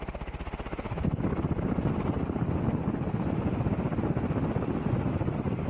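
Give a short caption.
Palco Carib ceiling fan with 48-inch metal blades running at speed: a steady rush of air with a fast, even pulsing.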